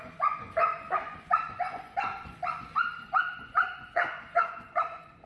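A Belgian Malinois protection dog barking rapidly and continuously as it strains forward on the leash, about three barks a second, the barking cut off abruptly at the end.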